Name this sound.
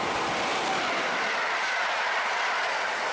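train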